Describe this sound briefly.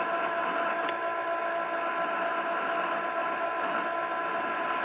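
Steady radio-channel noise: hiss and hum with a few steady whining tones.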